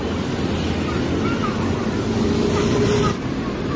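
Street background noise: a steady rumble of traffic with faint voices, changing abruptly about three seconds in.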